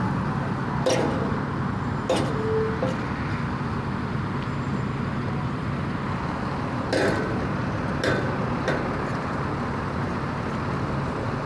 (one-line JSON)
{"title": "Contención Island Day 57 inner south - Walking to the sounds of Contención Island Day 57 Tuesday March 2nd", "date": "2021-03-02 10:44:00", "description": "The Drive High Street Great North Road\nA cold mist in still air\nPulse of traffic\nclang of gate\nwalkers runners dogs", "latitude": "54.99", "longitude": "-1.62", "altitude": "64", "timezone": "Europe/London"}